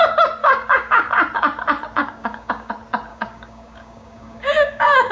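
A person laughing, a fast run of short bursts about five a second that tails off after about three and a half seconds, then picks up again with a few longer, higher-pitched sounds near the end.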